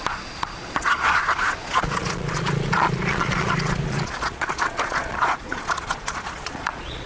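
Wooden pestle grinding and crushing chilies, shallots and tomatoes against a clay mortar (ulekan and cobek), with irregular wet crunches and knocks of the pestle on the clay.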